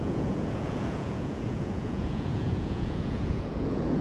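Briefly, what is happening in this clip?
Small surf waves breaking and washing up the sand at the shoreline, a steady wash with wind buffeting the microphone.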